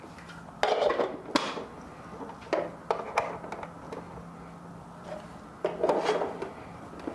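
Hard plastic knocking and scraping as the bean hopper is seated and twisted into place on a Baratza Preciso burr coffee grinder, in three short bouts of clatter with quieter gaps between.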